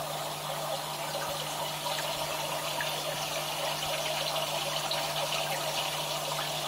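Steady water trickling and splashing in an aquarium, with faint little ticks in it and a low steady hum underneath.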